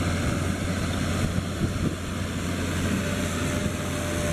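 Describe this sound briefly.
John Deere 7530 tractor's six-cylinder diesel running steadily under load while pulling a power harrow and seed drill through the soil.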